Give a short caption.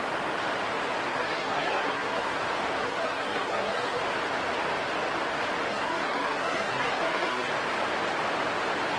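Steady rushing of river water as a loaded tanker barge passes, with its bow wash churning; no distinct engine note stands out.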